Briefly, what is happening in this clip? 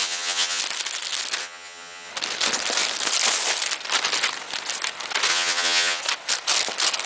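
Plastic packaging crinkling and rustling as it is handled without pause: a polyethylene mailer bag and a clear plastic bag around a jacket are opened and pulled about, with many sharp crackles.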